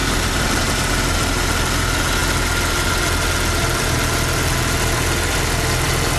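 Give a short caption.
1990 Jeep Cherokee XJ's 4.0-litre inline-six idling steadily, running on freshly installed fuel injectors.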